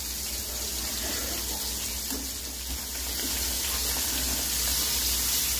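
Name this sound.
frying fish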